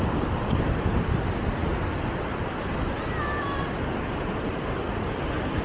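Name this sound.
wind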